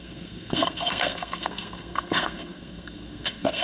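Trading cards being handled and sorted in the hands, the card stock giving a scattering of short clicks and taps.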